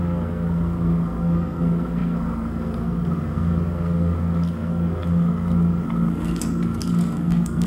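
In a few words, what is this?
candy wrapper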